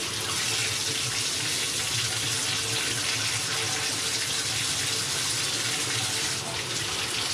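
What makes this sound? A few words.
bathtub faucet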